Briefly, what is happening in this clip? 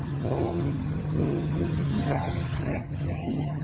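Motorcycle engine being ridden, revving up and down so its pitch rises and falls repeatedly.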